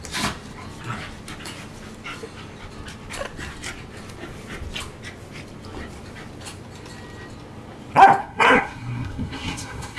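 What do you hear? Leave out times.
Two Pembroke Welsh Corgis play fighting, not truly fighting.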